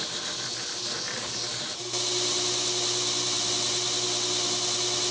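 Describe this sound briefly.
Belt sander grinding the edge of a thick steel plate: a steady motor hum under a loud grinding hiss.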